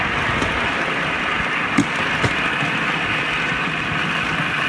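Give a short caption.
Rail trolley rolling along a railway track: a steady grinding rumble of its wheels on the rails, with a few sharp clicks along the way.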